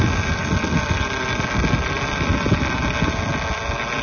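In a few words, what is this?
motor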